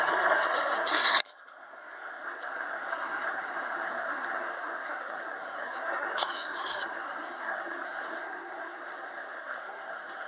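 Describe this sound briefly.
Muffled, steady roar of a large formation of RAF Typhoon fighter jets passing overhead.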